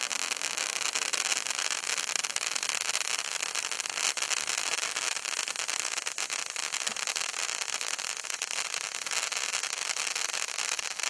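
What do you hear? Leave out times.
Bright Star Ice Fountains (BS5601) stick fountain firework burning: a steady hiss of spraying sparks laced with a dense fine crackle, starting suddenly.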